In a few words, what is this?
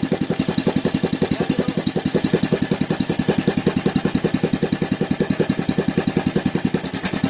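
small engine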